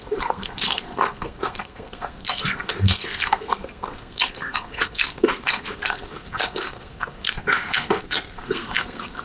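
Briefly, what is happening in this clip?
Close-miked eating of spicy cold noodles with raw beef, crisp pear strips and dried seaweed: wet chewing full of small crunching clicks.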